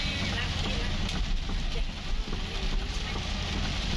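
Steady low rumble of a car being driven, with engine and road noise heard from inside the cabin.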